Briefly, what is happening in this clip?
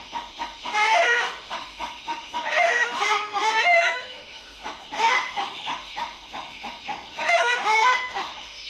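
A flock of young Kadaknath chickens clucking and calling.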